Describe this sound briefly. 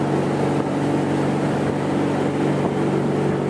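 Ski boat's engine running steadily at towing speed: a constant drone with a rushing hiss over it.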